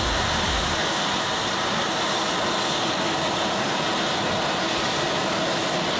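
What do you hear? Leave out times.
Airliner's jet engines idling while the plane stands stopped at the gate.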